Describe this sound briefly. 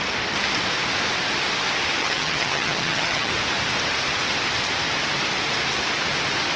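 Steady rain falling on wet ground and leaves.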